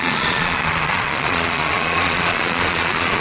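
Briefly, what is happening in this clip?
Diesel engine of an XGMA wheel loader running as the machine works and drives.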